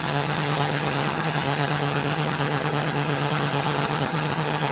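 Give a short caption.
Abrasive blast cabinet nozzle hissing steadily as grit strips paint and rust from sheet-metal engine parts, with a motor humming underneath.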